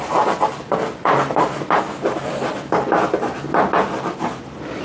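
Chalk writing on a chalkboard: a run of sharp taps and short scratches as words are written, stopping about four and a half seconds in.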